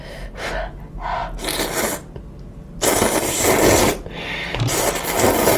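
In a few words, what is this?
slurping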